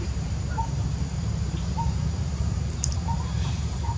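Short faint animal chirps repeating about once a second over a steady low rumble, with one brief high click about three seconds in.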